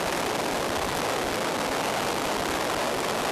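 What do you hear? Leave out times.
A loud, steady rushing noise with no pitch to it, carried on the FPV plane's video-link audio in flight. It holds an even level throughout, with no motor whine or other event standing out.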